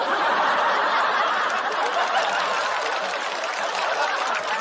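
Studio audience laughing loudly, breaking out all at once and holding steady, in response to a stand-up punchline.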